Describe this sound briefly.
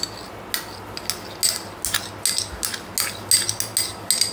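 Steel spoon clinking against metal cookware.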